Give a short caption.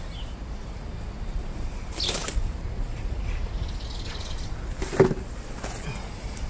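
Grass and weeds being torn up and handled by hand.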